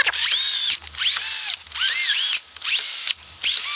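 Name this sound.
drill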